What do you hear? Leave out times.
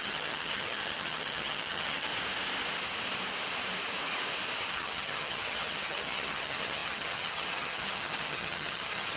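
Waterfall and its stream: a steady rush of falling water.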